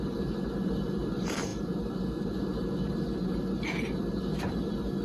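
Steady low room hum, with three soft brief clicks as a long cake knife is worked under the frosted hearts on top of a cake.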